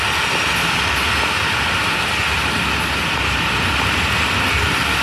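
Thunderstorm noise: a steady rushing sound with a low rumble under it, with no single crack or clap.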